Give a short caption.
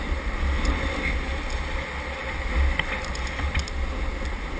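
Low wind rumble buffeting a moving camera's microphone while snowboarding, over the steady hiss of a board sliding on packed snow, with a few faint clicks.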